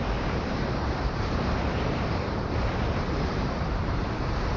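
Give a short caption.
Wind buffeting the microphone at skiing speed.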